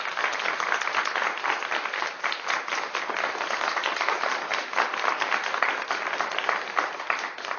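Crowd applause: a dense, even patter of many hands clapping, fading out at the very end.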